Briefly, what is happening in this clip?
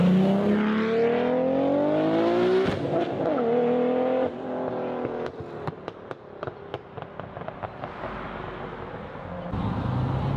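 A run of high-performance sports cars accelerating hard one after another. Each engine note climbs in pitch and drops back at the gear changes.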